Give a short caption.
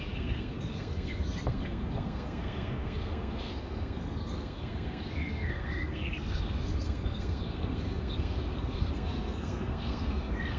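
Low, steady rumble of the B and S class diesel locomotives hauling a passenger train from a distance, with short bird chirps now and then over it.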